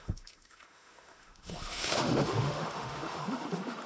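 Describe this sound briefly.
Kayak paddled on a calm lake: quiet paddle strokes and water sounds against the hull.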